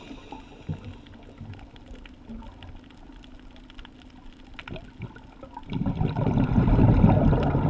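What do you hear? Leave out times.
Scuba diver breathing through a regulator, heard through a GoPro's underwater housing.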